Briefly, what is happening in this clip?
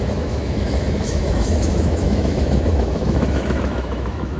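Freight cars rolling past close by.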